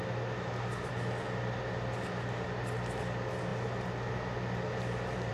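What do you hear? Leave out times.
A steady low machine hum with a faint higher steady tone above it.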